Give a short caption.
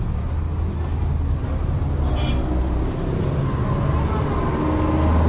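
Road traffic: cars and trucks passing with a steady low rumble.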